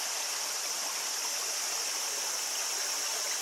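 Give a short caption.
A small stream babbling steadily, with a steady high-pitched chorus of cicadas over it.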